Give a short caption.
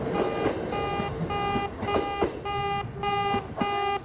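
Kintetsu in-station level crossing warning sounder, the older type on platforms 1 and 2, sounding its 'pee-pee' tone.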